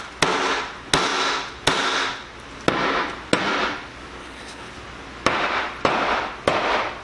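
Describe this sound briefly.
A hammer pounding a plywood (OSB) sheathing panel in a wall opening to knock it loose.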